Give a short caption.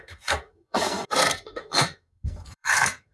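Pencil scratching layout marks onto a wooden 2x4 bottom plate against a square: about a dozen short scrapes.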